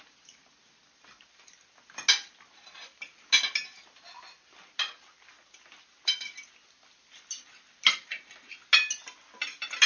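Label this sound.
dishes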